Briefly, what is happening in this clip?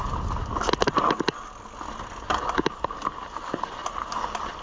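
Mountain bike being ridden along a dirt trail: tyres running over the ground, with frequent sharp clicks and rattles from the bike and a steady low rumble of wind on the microphone.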